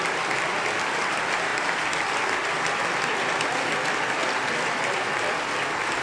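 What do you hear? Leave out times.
Long, sustained applause from a large parliamentary assembly at steady loudness.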